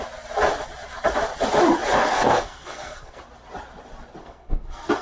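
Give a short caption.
Kitchenware clattering and knocking as food storage containers are handled and moved about.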